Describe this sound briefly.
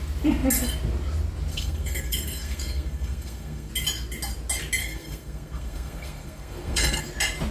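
Forks clinking and scraping against plates in short, scattered clusters as two people eat noodles fast, over a steady low hum.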